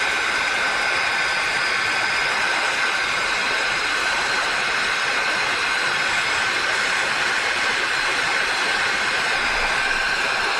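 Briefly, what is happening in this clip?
Electric heat gun running steadily, its fan whining over the rush of air, as it shrinks the tubing of watertight heat-shrink butt connectors.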